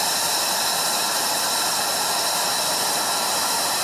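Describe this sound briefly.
Lockheed Martin F-22 Raptor in flight, its twin Pratt & Whitney F119 turbofan engines giving a steady, dense jet-engine rush with no clear rise or fall.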